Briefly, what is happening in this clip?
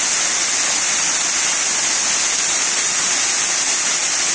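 Thin waterfall streaming and splashing down a mossy rock face: a steady, high-pitched hiss of falling water.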